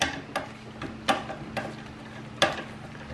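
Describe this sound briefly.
Irregular light clicks and taps of a screwdriver and hands working on a dishwasher's motor and wiring.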